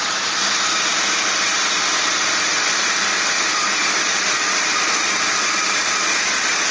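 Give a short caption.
Ford 4.6 L single-cam V8 in a 2003 Mercury Grand Marquis running, heard up close at the front accessory drive belt and pulleys: a loud, steady rush with thin, high whining tones in it.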